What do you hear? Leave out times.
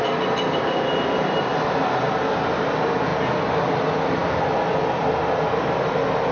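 A loud, steady mechanical roar of machinery running.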